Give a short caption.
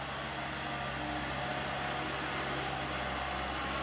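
Diesel engine of a Caterpillar mini excavator running steadily under load as it digs.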